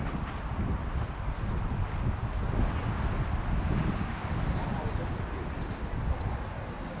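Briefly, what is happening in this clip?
Outdoor street ambience: wind rumbling on the microphone over distant traffic.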